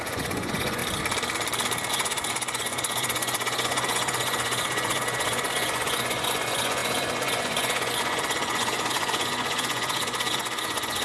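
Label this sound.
hoist motor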